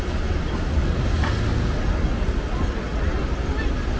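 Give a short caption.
City street ambience: steady traffic noise with the voices of people passing by.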